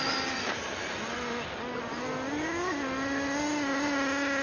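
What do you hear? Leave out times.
Several radio-controlled model cars racing, their small engines buzzing at a high pitch and revving up and down over and over as they speed up and slow for the turns.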